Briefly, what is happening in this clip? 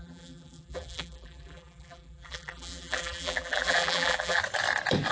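Small metallic clinks and rattles of a wrench and a loosened battery cable clamp being handled.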